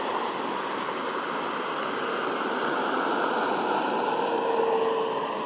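Steady outdoor background rumble like distant traffic, swelling a little about four to five seconds in. A faint high chirp repeats about every two-thirds of a second.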